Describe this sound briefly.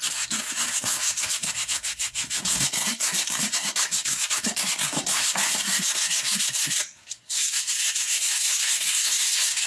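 Sandpaper rubbed by hand in quick back-and-forth strokes over a plastic monoblock chair, stripping its chalky, weathered top layer. The scratching comes in spells with several pauses.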